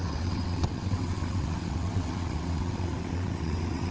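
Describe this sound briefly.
Several military helicopters flying low, their engines and rotors making a steady drone.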